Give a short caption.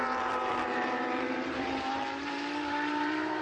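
Race car engines accelerating hard up the track, several cars in a group, their notes rising in pitch as they pull through the gears.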